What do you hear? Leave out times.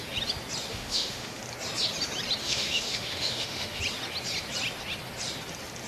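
Small songbirds calling.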